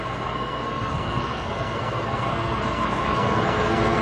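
British Rail Class 66 diesel-electric locomotive, with its two-stroke V12 engine, hauling a long container freight train and growing steadily louder as it approaches, a steady high tone riding over the engine and wheel noise.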